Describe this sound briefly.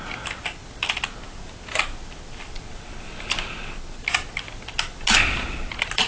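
Typing on a computer keyboard: irregular keystrokes in short runs with pauses between.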